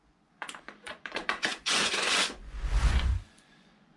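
Tools and parts being handled on a lawnmower engine: a run of light clicks and knocks, then a scraping rustle and a dull thump about three seconds in.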